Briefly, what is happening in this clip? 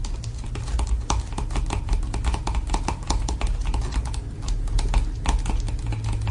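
Fingernails scratching rapidly over a stretched canvas print held right at the microphone.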